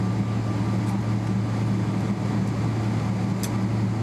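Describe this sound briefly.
Steady cabin drone of a Boeing 777-300ER taxiing at low speed with its GE90-115B engines at idle: a low hum with a faint steady whine above it.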